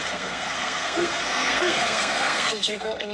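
Steady, loud hiss of background noise, like static in a played audio recording, with a voice starting to speak near the end.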